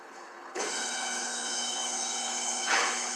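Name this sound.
car lift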